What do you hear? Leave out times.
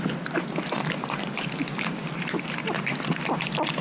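Twelve-day-old Shar Pei puppies suckling at their mother's teats.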